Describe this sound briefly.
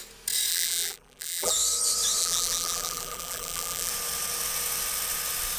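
Wood lathe running while a turning tool cuts into a spinning wooden blank, heard in several abruptly changing stretches of loud cutting noise over the machine's steady hum.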